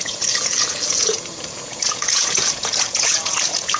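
Rice wine poured from a bowl into a pot of simmering fish curry, trickling and splashing, with many sharp irregular splashes and drips from about halfway through.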